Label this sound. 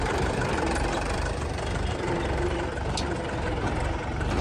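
tractor engine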